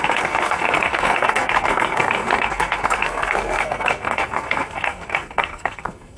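Audience applauding: dense clapping that thins to a few scattered claps and stops about six seconds in.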